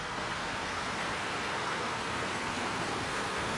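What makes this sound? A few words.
noise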